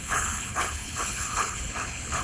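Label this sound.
model train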